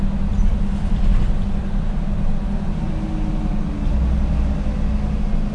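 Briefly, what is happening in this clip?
A MAN NL243 CNG city bus driving, heard from inside the passenger cabin: a steady low rumble from the gas engine and drivetrain that swells and eases with the bus's speed. A faint whine rises and falls along with it.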